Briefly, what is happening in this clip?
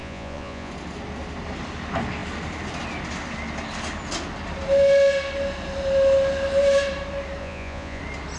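Small shunting locomotive running slowly at walking pace, pushing a fireless steam locomotive onto a turntable, its wheels knocking several times over the rail joints at the turntable's edge.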